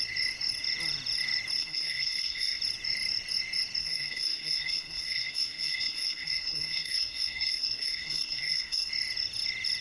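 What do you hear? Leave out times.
Night insect chorus of crickets and other insects trilling steadily at several pitches.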